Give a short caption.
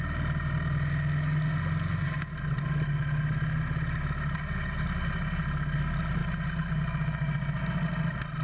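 Motorcycle engine running steadily under way, heard from a camera mounted on the bike.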